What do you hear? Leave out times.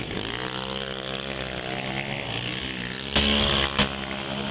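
Motorcycle engines running and revving unevenly.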